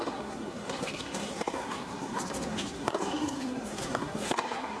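Tennis rally: a ball struck with a racket about every second and a half, the four hits ringing out against steady stadium ambience, with a brief falling voice about four seconds in.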